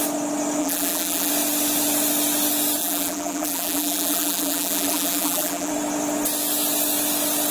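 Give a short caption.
A loud air compressor running steadily with a constant motor hum.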